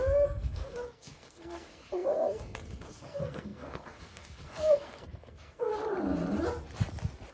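Dalmatian puppies vocalising: a few separate whines and grumbling growls whose pitch dips and then rises, with the longest one about five and a half seconds in.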